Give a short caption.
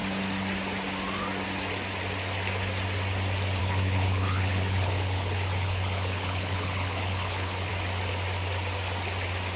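Creek water running over rocks, with a steady low drone underneath.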